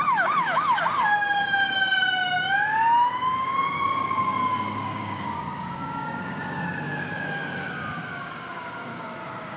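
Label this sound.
siren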